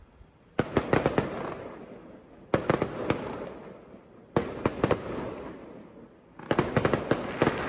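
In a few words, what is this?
fireworks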